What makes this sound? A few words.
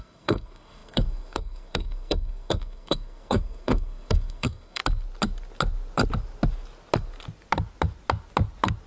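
hand saw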